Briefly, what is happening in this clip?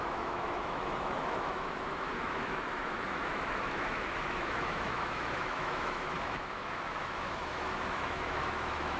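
ANA Boeing 787-9's Rolls-Royce Trent 1000 turbofans at takeoff power as the jet rolls away down the runway: a loud, steady jet roar with a deep rumble.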